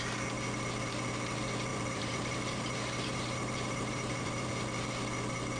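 A steady low hum with a constant hiss over it, unchanging and with no distinct events: background noise of the room or the recording equipment.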